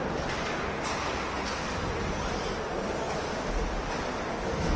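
Steady noisy hiss of an ice hockey game in play: skates scraping across the ice, with a few faint knocks.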